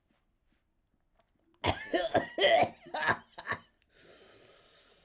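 A man coughing in a quick fit of five or so loud coughs about two seconds in, then letting out a long hissing breath through bared teeth: a reaction to the burn of flaming-hot chips.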